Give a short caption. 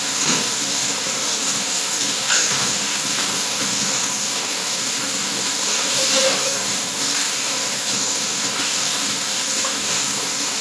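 Steady rushing background noise with a faint hum, broken by a few light knocks and clinks as metal cups and canisters on a tray are handled.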